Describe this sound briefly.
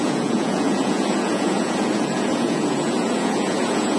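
Steady, dense noise of an automatic potato chips production line running: motors, drums and conveyors going together at a constant level, with a thin high whine.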